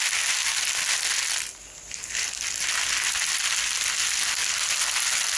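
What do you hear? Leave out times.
Thin plastic bag crinkled and rustled close to the microphone.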